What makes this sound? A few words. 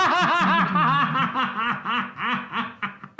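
laughter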